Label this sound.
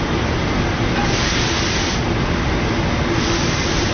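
spray gun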